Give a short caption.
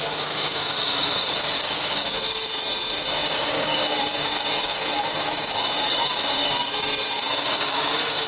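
Quadcopter's electric motors and propellers buzzing in flight: a high, whining drone whose pitch wavers up and down as the motors change speed.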